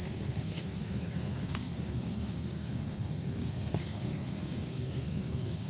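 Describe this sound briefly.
Insects calling in one steady, high-pitched chorus over a low background hiss, with a few faint knocks.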